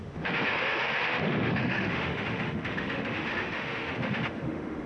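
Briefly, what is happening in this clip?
Battle sounds of shells exploding among the infantry, with gunfire in between.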